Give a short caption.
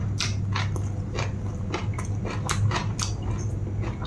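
Close-miked chewing with frequent crisp crunches and wet mouth clicks, a person eating raw vegetables and spicy pounded long-bean salad. A steady low hum sits underneath.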